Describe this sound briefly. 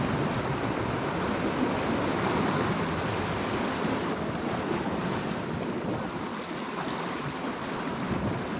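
Sea surf washing against rocks, a steady rushing that swells and eases.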